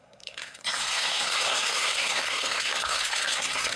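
Sizzling as of food frying in hot oil: a dense, steady crackle that starts suddenly about a second in.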